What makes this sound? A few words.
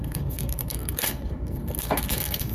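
plastic packaging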